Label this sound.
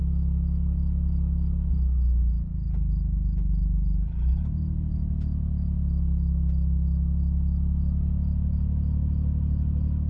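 tractor engine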